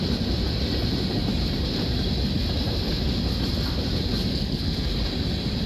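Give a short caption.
Norfolk Southern diesel locomotive's air horn sounding three blasts, a short one between two longer ones, over the low rumble of the diesel engines.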